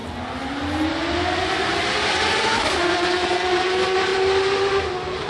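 Racing motorcycle engine accelerating hard past the spectators, its note climbing steadily in pitch and growing louder. There is a brief break near the middle, then the note holds and fades toward the end.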